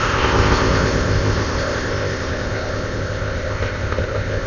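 HMT 3511 tractor's diesel engine running steadily under load while it pulls a working 7-foot Punni super seeder through paddy stubble, with a dense mechanical rushing over the engine drone. The engine swells a little about a second in, then settles.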